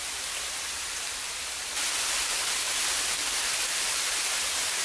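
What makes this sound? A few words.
rain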